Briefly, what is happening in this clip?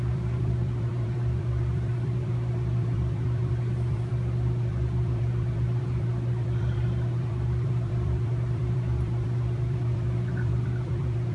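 Steady low machine hum, unchanging throughout, with a faint higher tone riding above it.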